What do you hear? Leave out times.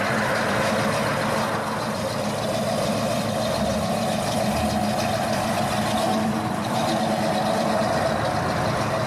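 A Pontiac GTO's V8 running steadily at low speed as it pulls away.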